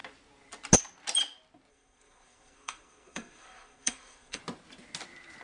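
A sharp metallic clack with a brief ring about half a second in, then a second clack, as a door is worked. After that come scattered light clicks and taps of a dog's claws on a hardwood floor.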